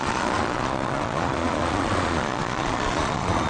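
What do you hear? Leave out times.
Road traffic passing a tram that stands at a stop, heard from inside the car: a steady wash of cars going by.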